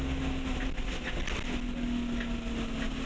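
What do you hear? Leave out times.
Bus engine and drivetrain heard from inside the passenger saloon while the bus is driving, over a heavy low rumble.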